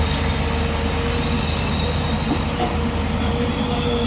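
Hyundai crawler excavator running steadily: a deep, even diesel engine drone with a steady higher hum on top.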